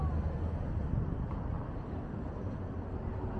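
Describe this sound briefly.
Street traffic.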